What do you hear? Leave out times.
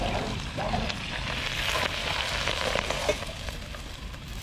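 Shrimp sizzling hot from a frying pan over a wood fire as they are tipped into a steel bowl.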